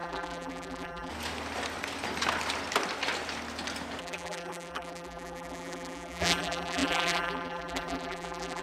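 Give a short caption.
Demolition of a concrete high-rise: a heavy machine's diesel engine drones steadily under repeated cracking and clattering of breaking concrete and falling debris.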